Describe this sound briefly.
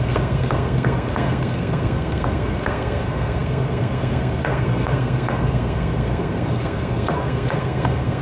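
Knife chopping an onion on a plastic cutting board: sharp, irregular knife strikes in short runs of two to four, over a steady low hum.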